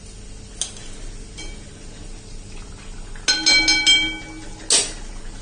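Steel slotted spoon clinking against a wire-mesh frying strainer and the rim of a frying pan as samosas are scooped out of hot oil. There is one light click, then a quick run of ringing metallic clinks about three seconds in and a sharper clatter a second later.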